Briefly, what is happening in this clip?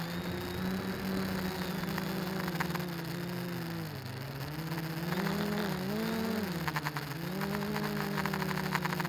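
DJI quadcopter's electric motors and propellers whining, heard from the camera on board.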